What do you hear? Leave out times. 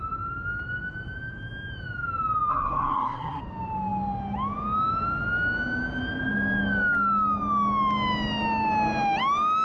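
Fire truck siren sounding a wail.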